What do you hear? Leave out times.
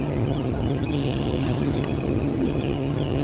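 Steady low rumble of wind on the microphone and a distant approaching diesel locomotive, an EMD SD60, still far off.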